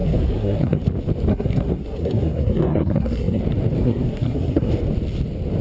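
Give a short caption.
Wind rushing and buffeting over a skier's body-worn camera microphone during a fast descent through deep powder, a steady loud low rumble with a few faint clicks.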